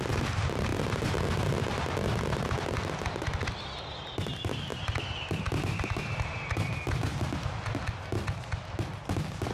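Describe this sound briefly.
Fireworks finale barrage: aerial shells bursting in rapid, overlapping succession, a near-continuous run of booms and crackles.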